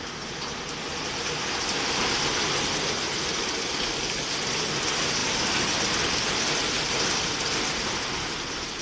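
Rollover car wash gantry with its side brushes spinning and scrubbing a car, a steady rushing, swishing noise that grows louder over the first couple of seconds and eases off near the end.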